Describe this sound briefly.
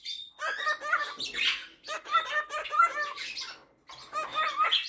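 Male cockatiel chattering and warbling in quick, pitch-bending phrases with short pauses between them.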